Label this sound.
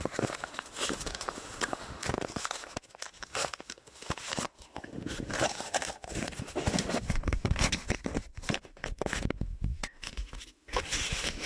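bicycle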